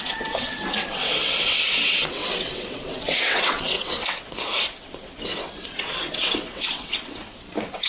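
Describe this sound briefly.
A person eating smoked pork feet and rice by hand: wet chewing and lip-smacking with many short sharp mouth clicks, and a few soft swishes of fingers scooping rice.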